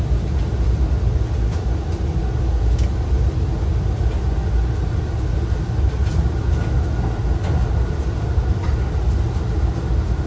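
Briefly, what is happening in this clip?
Saphir Odoriko E261-series electric train running, heard from inside the passenger car: a steady low rumble of wheels on rail.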